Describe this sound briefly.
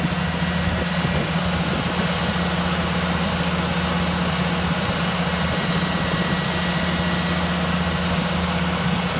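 LeRoi wellhead gas compressor running steadily: a continuous low, engine-like drone with a thin, steady high whine on top.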